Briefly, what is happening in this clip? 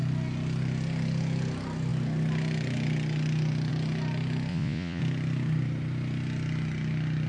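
A steady low mechanical hum, even and unbroken throughout, with a faint higher hiss above it.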